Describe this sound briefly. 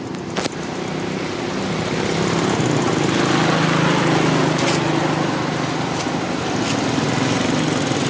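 A small engine running steadily.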